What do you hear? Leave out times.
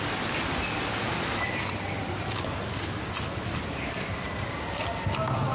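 A whole carp being scaled by hand against a boti blade: a faint, irregular run of sharp scraping clicks as the scales come off.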